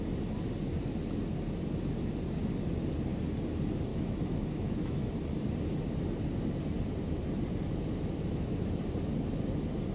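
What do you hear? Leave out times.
Steady low rumble of a Boeing 787's cabin in flight: engine and airflow noise heard from a window seat.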